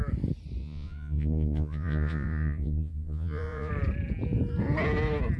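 Sheep bleating: four long bleats, each close to a second, following one another with short gaps.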